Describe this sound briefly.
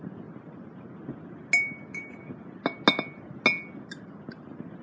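Hard bowl clinking: a dozen or so sharp clinks, several with a short ring, spaced irregularly.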